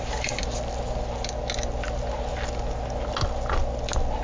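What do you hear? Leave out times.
Small, sharp metallic clicks and scrapes, about ten spread irregularly, as a hand tool works a retaining ring clip off the gear shaft of a convertible-top latch motor. A faint steady hum runs underneath.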